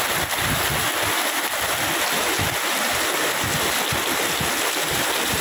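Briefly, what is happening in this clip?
Heavy rain falling steadily as a constant hiss.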